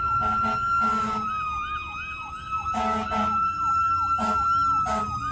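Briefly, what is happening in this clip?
Fire engine sirens on an emergency response: a wailing siren gliding slowly up and down, growing louder as the truck approaches.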